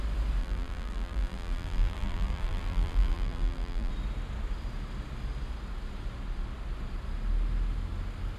cologne, an sankt agatha, parkhaus
parkhausbetrieb, nachmittags - anfahrende fahrzeuge, quietschen der reifen auf glattem belag, eine entfernte hupe
soundmap nrw:
social ambiences/ listen to the people - in & outdoor nearfield recordings